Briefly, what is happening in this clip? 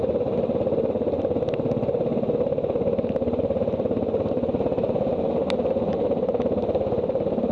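Coast Guard MH-60T Jayhawk helicopter running close by: the steady, loud noise of its twin turboshaft engines and rotor.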